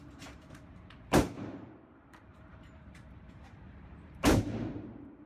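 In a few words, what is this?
gunshot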